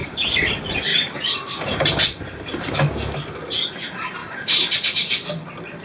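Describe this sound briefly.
Caged budgerigars fluttering their wings, with short chirps and sharp little clicks scattered irregularly throughout.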